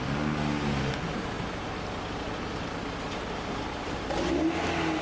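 Lada Niva's engine idling steadily.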